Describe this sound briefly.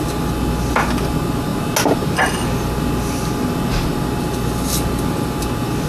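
Peeled garlic cloves dropped one at a time into a plastic tub of cut vegetables, making light knocks.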